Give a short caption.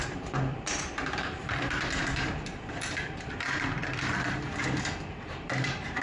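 A cockatoo's beak working at a Lego boat hull, with plastic Lego bricks clicking, snapping and clattering on a wooden table in irregular runs.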